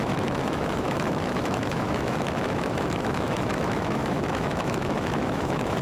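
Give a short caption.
Harley-Davidson V-twin motorcycle cruising at a steady speed, the engine running under a constant rush of wind on the microphone.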